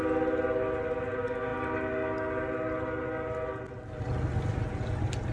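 A steady chord of several held tones sounds for about four seconds and then stops, followed by a low rumble.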